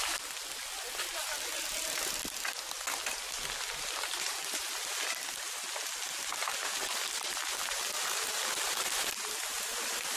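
Outdoor ambience: a steady hiss with scattered sharp crackles and clicks, the loudest two coming about two and a half seconds in.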